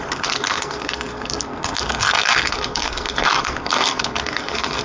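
Foil wrapper of a Topps baseball card pack crinkling and tearing as it is pulled open by hand: a run of irregular short crackles, loudest a little past the middle.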